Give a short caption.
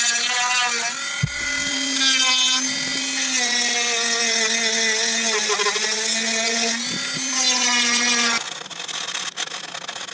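A Dremel-type rotary tool with a small sanding drum grinds the eyelet of a beech bowl.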